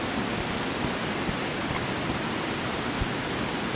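Steady, even hiss of recording background noise, with no voice, in a pause between sung phrases.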